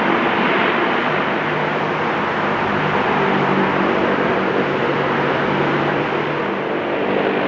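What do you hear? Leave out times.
Antonov An-22's four Kuznetsov NK-12MA turboprops with contra-rotating propellers running loud as the aircraft rolls along the runway.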